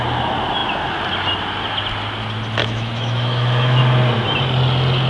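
Outdoor summer ambience: a steady high insect drone with a few short bird chirps over a low steady hum, and a single click about two and a half seconds in.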